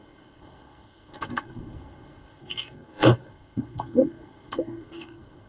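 Scattered clicks from a computer mouse and keyboard: a quick group of three or four about one and a half seconds in, one louder click just past three seconds, then several softer ones.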